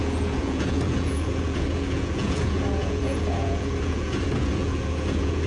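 Garbage truck's engine running close by with a steady low rumble and hum, while it collects the bin, with a few faint knocks.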